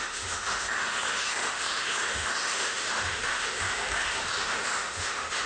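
Audience applauding: many people clapping steadily, starting all at once.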